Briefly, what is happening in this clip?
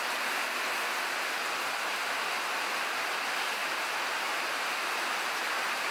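Steady rain falling, a continuous even hiss that does not change.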